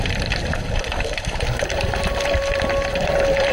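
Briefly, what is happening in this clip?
Water noise around a submerged camera.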